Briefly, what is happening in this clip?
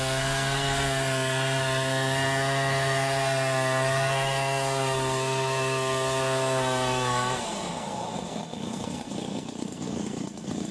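Stihl 070 two-stroke chainsaw at full throttle, ripping lengthwise through a log to mill boards.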